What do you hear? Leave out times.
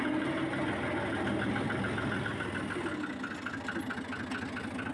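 Fiat 480 tractor's three-cylinder diesel engine running, heard from the driver's seat.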